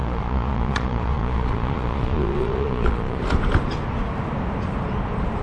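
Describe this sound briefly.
Steady low rumble of a scooter ride, the wheels rolling and air rushing past.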